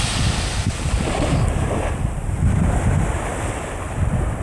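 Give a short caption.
Small waves breaking and washing up a sandy shore.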